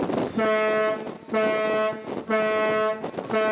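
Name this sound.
ship horn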